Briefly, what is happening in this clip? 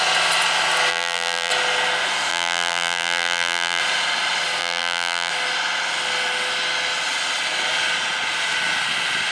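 Caterpillar compact track loader running while it works topsoil.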